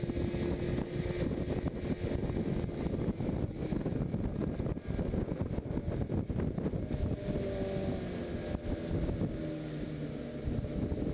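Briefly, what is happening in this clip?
Outboard motor driving a small aluminium skiff, under a heavy steady rush of wind and water noise.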